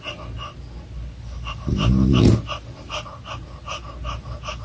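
French bulldog breathing fast in short, faint pants, about three or four a second. About two seconds in comes one louder, longer pitched breath lasting about half a second.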